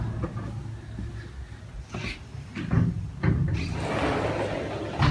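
A door being moved and shut: a few knocks, a longer rushing scrape, then a thump near the end. Low rumble of wind and handling on the phone's microphone at first.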